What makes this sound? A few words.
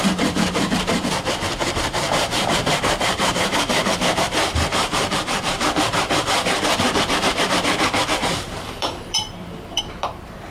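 rubbing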